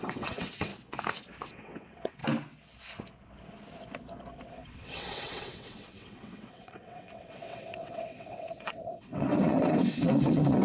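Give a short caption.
Wine tasting mouth sounds.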